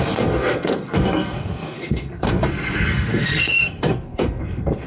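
Knocks, clatters and scrapes of hands-on work at a solar panel on a metal roof, with a brief high squeak about three and a half seconds in.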